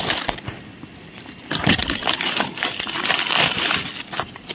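Dry leaf litter rustling and crackling in irregular bursts as wild mushrooms are pulled from the forest floor and put into a basket, with one sharper crackle about one and a half seconds in.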